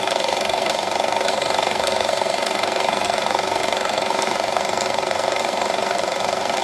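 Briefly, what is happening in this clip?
EIKI Slim Line 16mm film projector running: a steady motor hum with the fast, even clatter of the film-advance mechanism.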